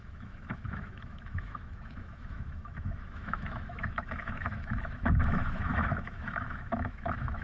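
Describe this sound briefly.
Choppy open water slapping and splashing against the hull of a sea kayak.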